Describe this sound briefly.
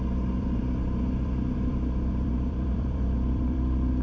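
Single-engine piston light aircraft's engine and propeller droning steadily in cruise, heard inside the cabin.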